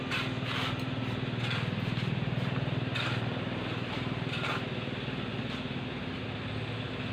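Steel shovels scraping and crunching into piles of gravel and sand, a stroke every second or so, over the steady low hum of an engine running, which swells a little about two seconds in.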